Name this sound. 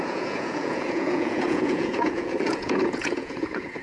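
metal quenching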